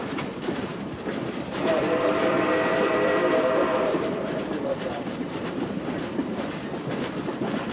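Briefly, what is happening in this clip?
Passenger train rolling along, with wheels clicking over the rail joints. The locomotive sounds two long chord blasts.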